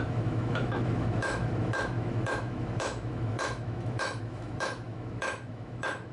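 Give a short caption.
A 2.5-pound hand sledge hammering the red-hot end of a one-inch steel bar on an anvil.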